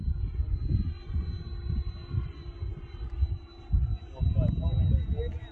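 Freewing Avanti S 80mm electric ducted-fan RC jet flying overhead, its fan heard as a faint whine, with wind buffeting the microphone.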